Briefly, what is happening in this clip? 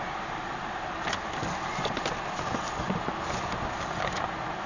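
A sheet of paper being handled and folded: scattered crinkles and taps, over a steady background hiss.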